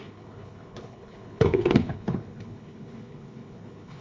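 Glass pot lid with a steel rim set down onto a coated frying pan of simmering bulgur, a short clatter of a few knocks about one and a half seconds in.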